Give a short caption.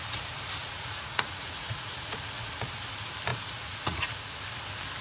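Bean sprouts, carrot and minced pork sizzling in a frying pan as they are stir-fried with a spatula.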